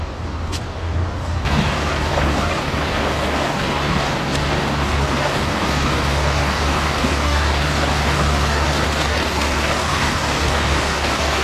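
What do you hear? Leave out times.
Shallow river rushing over rocks in a riffle.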